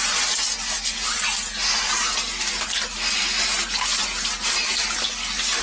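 Water dripping and splashing in a sewer drain: irregular splashes over a steady hiss.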